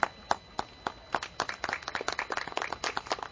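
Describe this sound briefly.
Audience applauding.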